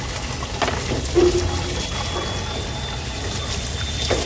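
Diesel pouring out of a fuel tank's open outlet and splashing into a tub below, spattering over hands held at the opening. A faint thin whistle starts about two seconds in.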